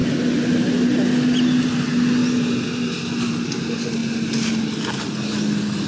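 A steady engine hum that drops slightly in pitch near the end, over low background noise with a few faint clicks.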